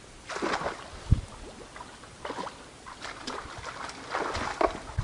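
Irregular splashing and sloshing of someone wading through shallow flooded marsh water, with a dull thump about a second in.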